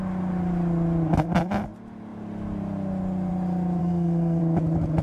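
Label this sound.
car engine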